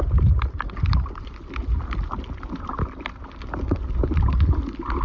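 Underwater sound over a shallow coral reef: an uneven low rumble of moving water that swells and fades, with many sharp, scattered clicks and crackles.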